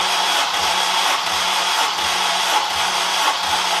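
Honda K20A four-cylinder engine being cranked over by its starter motor with the spark plugs out, for a compression test on cylinder four: a steady starter whine with a low pulse about three times a second as the engine turns without firing. The cylinder reads 11.5 bar, a healthy compression.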